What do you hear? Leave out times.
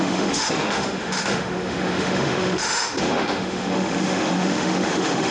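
Dough sheeter running as a folded slab of pastry dough rides the conveyor belt between its rollers.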